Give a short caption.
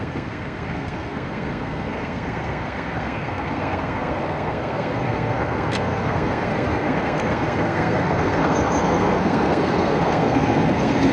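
British Rail Class 47 diesel locomotive hauling a train of oil tank wagons passes close by.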